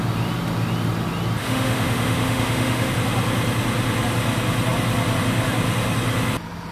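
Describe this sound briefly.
Steady low drone of idling engines.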